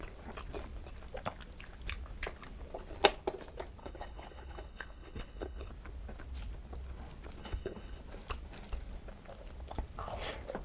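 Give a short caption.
Close-miked chewing of rice and chicken curry eaten by hand.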